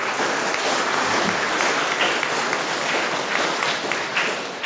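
Audience applauding: many hands clapping in a dense patter that starts suddenly and dies away near the end.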